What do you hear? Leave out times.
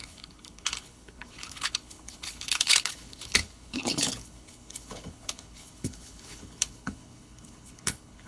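Irregular sharp clicks and clacks of small plastic parts and a metal tool being handled while a Logitech G903 wireless gaming mouse is taken apart, the shell and internals knocking and snapping as they are worked loose.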